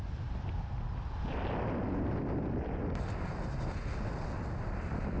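Heavy wind buffeting the microphone, a loud continuous low rumble, with an abrupt change in its tone about three seconds in.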